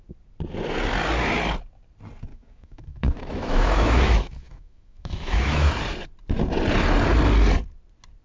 Sound effects > Objects / House appliances
Subject : A recording made for Friction series of dare, Dare2025-10 "Cardboard / Paper". Made by rubbing a cardboard box with my fingernails. Date YMD : 2025 June 21 Location : France. Hardware : Zoom H5 XY. Flimsy recording setup on pillow or something. Weather : Processing : Trimmed in Audacity probably some slicing. Normalised.